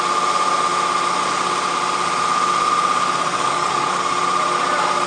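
ATC CNC router running: a steady machine hum with a high, even whine that holds one pitch throughout.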